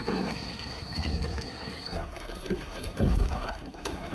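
Water from a garden hose running and splashing into a filled bathtub, with sloshing in the tub. A loud low thump about three seconds in.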